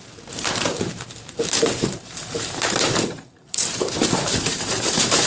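Plastic bubble wrap crinkling and rustling in irregular bursts as hands pull it back off a cardboard box, with a brief silent gap about three and a half seconds in.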